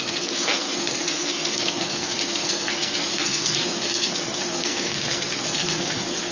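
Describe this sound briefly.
Monsoon downpour: rain falling steadily in a dense patter of drops.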